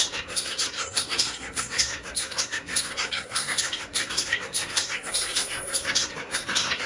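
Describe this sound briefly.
Electric-motor-driven chaff cutter chopping green fodder: a rapid, even run of chopping clicks from the flywheel blades over a faint steady hum.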